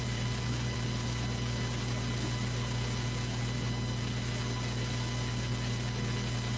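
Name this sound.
mains hum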